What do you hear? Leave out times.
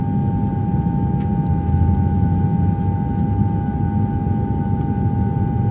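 Steady low rumble of a vehicle in motion, with a constant whine above it and no break or change.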